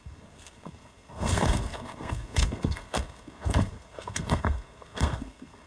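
Knife chopping at mossy forest ground: about five sharp strikes roughly a second apart, starting about one and a half seconds in, with rustling between them.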